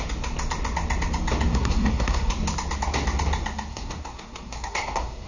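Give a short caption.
Fast, even clicking from the costume's wind-up key, turned by a battery-driven motor through a flexible drive.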